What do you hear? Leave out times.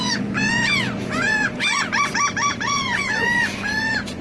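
Laughing gulls calling.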